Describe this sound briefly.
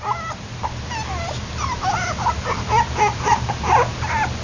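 Yorkshire terrier puppies whimpering and squeaking, many short high calls overlapping.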